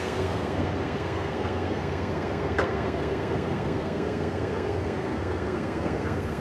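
Engines of amphibious pontoon bridging vehicles running steadily on the water, a droning hum over the wash of water, with a single brief knock about three seconds in.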